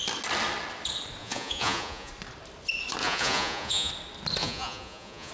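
Squash ball being struck in a rally: sharp knocks of racket and wall about every second and a half. Short high-pitched squeaks of court shoes come in between the knocks.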